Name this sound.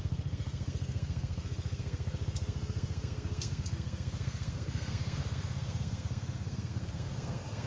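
engine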